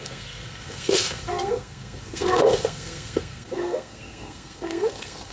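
A cat meowing in short calls, about five of them, the loudest near the middle.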